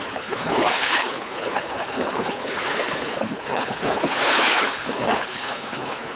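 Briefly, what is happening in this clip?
Wind buffeting the microphone over water lapping and splashing against a slow-moving small boat, with irregular louder gusts.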